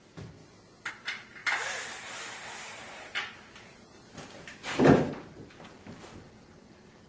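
Wooden slats being handled: a few light clicks, a scraping slide of wood on wood of about a second and a half, then one heavier wooden knock about five seconds in.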